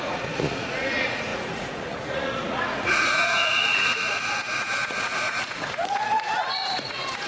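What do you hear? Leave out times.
Hubbub of spectators and coaches shouting in a large echoing gym during wrestling bouts.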